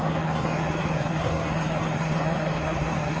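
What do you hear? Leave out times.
Schwing BPA750 trailer concrete pump running with its hydraulics put under pressure.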